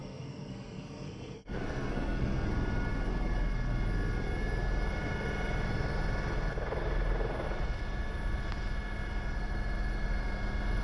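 Airbus helicopter's turbine engine and rotor running: a steady whine over a deep rumble. About a second in it jumps abruptly louder and stays at that level as the helicopter flies.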